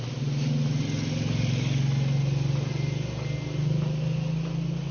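A motor vehicle's engine running, with a low pulsing hum that grows to its loudest about one and a half seconds in and then slowly fades, as when a vehicle passes by.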